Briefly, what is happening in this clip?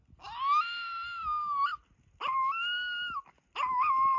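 Chihuahua howling on command: five drawn-out howls one after another, the last sliding down in pitch.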